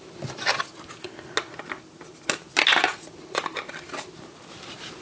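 Small plastic clicks and rustles as the battery doorbell's back cover is handled and fitted over the batteries, with a louder scraping rustle about two and a half seconds in.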